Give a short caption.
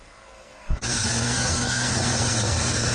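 A bench grinder hums quietly and steadily.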